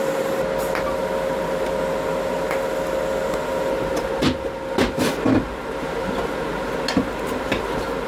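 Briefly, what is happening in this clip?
Workshop power-tool work: a series of short, harsh bursts of noise and knocks.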